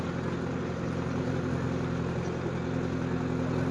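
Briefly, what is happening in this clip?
JCB 3DX backhoe loader's diesel engine running steadily while the backhoe arm digs, with a tone that comes and goes as the hydraulics work.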